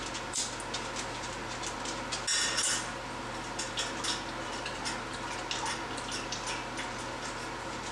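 A lighter struck twice with sharp clicks, then a short hiss about two and a half seconds in as a glass hand pipe of cannabis is lit and drawn on, followed by faint scattered ticks and crackles.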